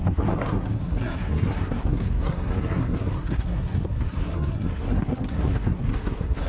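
Wind buffeting a helmet-mounted action camera's microphone, with the rumble and chatter of a downhill mountain bike running fast over a rough dirt trail. It is loud and continuous, full of small rapid knocks from the terrain.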